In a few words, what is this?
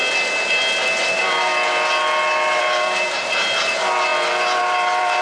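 model train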